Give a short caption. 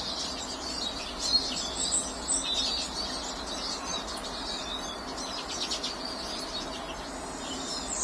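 Small garden songbirds chirping and twittering continuously over a steady low background noise with a faint hum.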